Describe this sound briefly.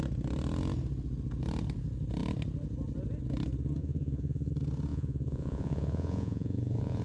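Quad (ATV) engines running.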